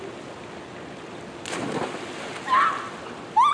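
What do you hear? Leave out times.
A person jumping into a swimming pool.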